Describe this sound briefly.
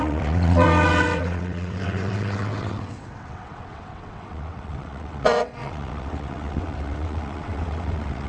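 Diesel semi trucks pulling away under load, their engines running heavily, with short truck-horn toots.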